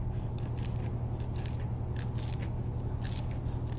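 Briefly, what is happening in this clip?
Kitchen knife chopping rolled fresh basil into thin strips on a plastic cutting board.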